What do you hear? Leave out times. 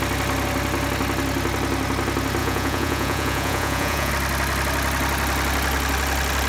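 Ford 2000 tractor engine idling steadily.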